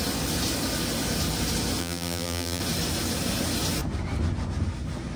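Steady hiss of small waves washing onto the sand, cutting off abruptly about three and a half seconds in and leaving a quieter low background.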